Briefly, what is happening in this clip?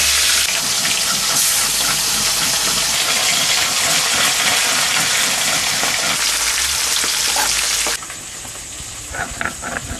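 Food frying in hot oil in a kadai.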